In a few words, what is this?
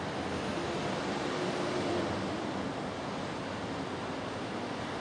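background noise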